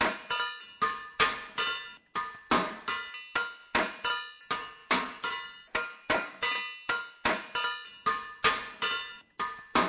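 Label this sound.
metal clanging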